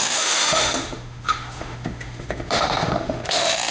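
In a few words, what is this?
power driver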